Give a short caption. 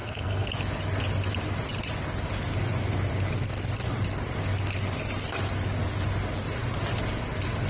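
Light clicks and short rattles of small toy cars being handled and set down on a concrete floor.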